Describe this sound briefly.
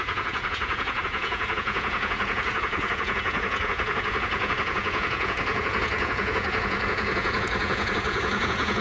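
LMS Jubilee Class steam locomotive 45596 Bahamas working hard towards the listener.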